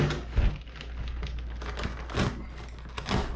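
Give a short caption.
Utility knife slitting a plastic poly mailer bag.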